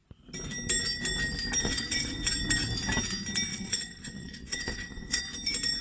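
Restored vintage push-along chime toy rolling, its metal bells struck over and over as the wheels turn, ringing from about half a second in over the low rumble of the wheels on the surface.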